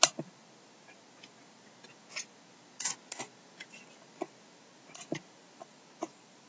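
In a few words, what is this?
computer mouse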